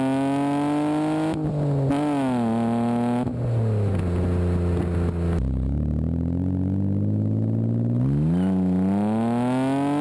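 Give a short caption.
Exhaust note of a 2008 Mitsubishi Eclipse GT's 3.8-litre V6 through a knockoff Injen header-back exhaust, recorded at the tailpipe while driving. The car pulls hard several times: the pitch climbs and drops sharply at each upshift, with stretches where it eases off and the note falls away.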